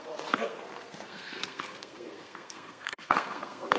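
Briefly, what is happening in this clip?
Tennis balls being struck by rackets and bouncing on an indoor hard court: a string of sharp, irregular hits and bounces echoing in a large hall.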